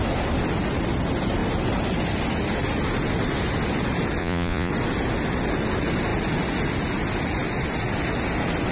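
Steady, loud roar of a river in flood: fast, churning muddy water rushing past just beneath a bridge.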